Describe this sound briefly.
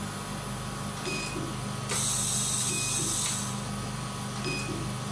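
Steady hum of a surgical laser unit and smoke evacuator.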